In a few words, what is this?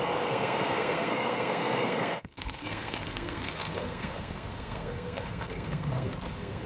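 gas torch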